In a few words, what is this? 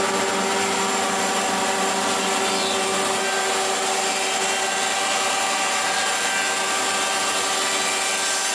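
planer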